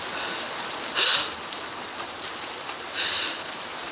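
A distressed woman breathing: two short, breathy breaths about a second in and again two seconds later, over a low steady hiss.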